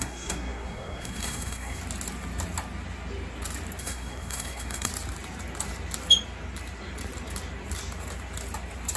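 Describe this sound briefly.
Two cockatiels squabbling: a run of light clicks and taps from beaks clacking and feet scuffling on a wooden board.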